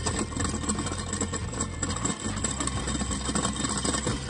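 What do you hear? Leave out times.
An engine running steadily, with a dense rattle over its low hum.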